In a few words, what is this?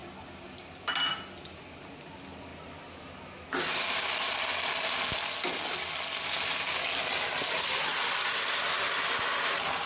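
frying meat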